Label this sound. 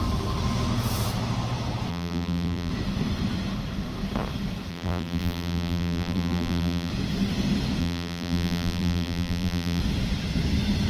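freight train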